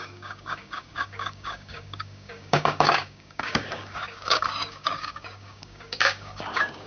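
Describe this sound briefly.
Small metal clicks and clinks as screws are turned out of an Empco B-43 model steam engine's folded tinplate base with a screwdriver and the parts are handled.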